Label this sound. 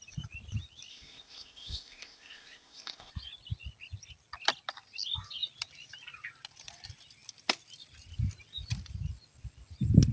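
birds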